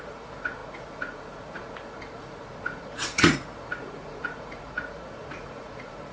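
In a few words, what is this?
clock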